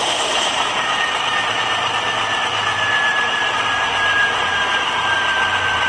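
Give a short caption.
Diesel locomotive sound from an ESU LokSound decoder in an HO-scale GE Dash 9 model, played through a small Bowser dual cube speaker: the engine runs steadily with a high whine that falls slowly and evenly in pitch.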